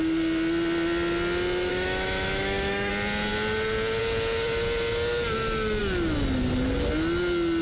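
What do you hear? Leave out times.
Honda CBR600RR's inline-four engine running hard at high revs, heard from on the bike at race speed over a constant wind rush. The engine note rises and falls through the corners.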